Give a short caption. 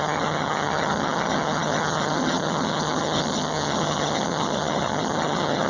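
Rough ocean surf breaking and foaming over the boulders of a rock jetty.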